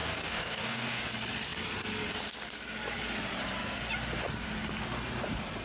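Diesel engine of an Iveco EarthCruiser 4x4 truck running steadily at low revs as it crawls over rocks, with a few sharp knocks and clicks about two, four and five seconds in.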